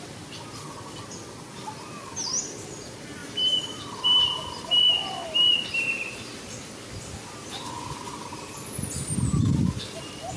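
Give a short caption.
Birds singing outdoors.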